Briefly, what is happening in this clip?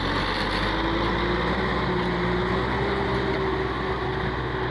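Kubota M6040SU tractor's four-cylinder diesel engine running under load as it pulls a disc plough through the soil, its pitch rising and falling now and then. A few sharp knocks stand out.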